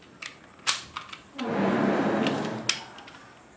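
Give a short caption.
A plastic toy air gun being worked by hand.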